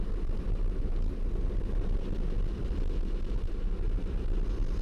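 Car driving at road speed, heard inside the cabin: a steady low rumble of tyres on the road and engine.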